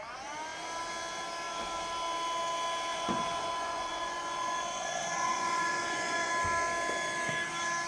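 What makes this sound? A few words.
window vacuum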